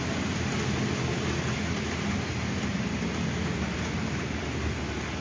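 Steady hiss of falling rain with a low rumble underneath.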